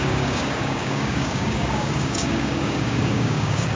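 A few faint, short scrapes of a putty knife scoring grooves in fresh cement plaster, over a steady low background hum.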